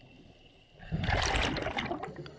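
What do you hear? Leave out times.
Scuba diver breathing through a regulator underwater.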